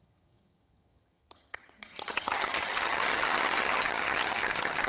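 Audience applause: after a short near-quiet, many hands start clapping at once about two seconds in and keep up a dense, even clatter.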